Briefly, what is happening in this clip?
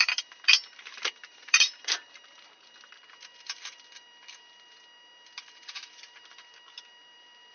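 Irregular metallic clinks and clanks of steel plow wing extension parts, hardware and hand tools being handled and set down on a concrete floor. Under them runs a faint steady hum.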